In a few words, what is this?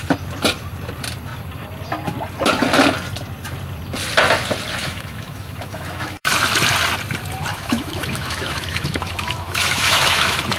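running water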